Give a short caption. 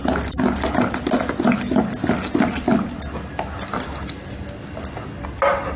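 Steel spoon stirring thick lentil and semolina batter in a glass bowl.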